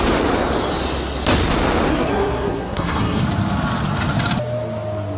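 Self-propelled howitzers firing: two loud shots about a second and a half apart, each followed by a long rolling rumble. Near the end a steady low drone with a held higher tone takes over.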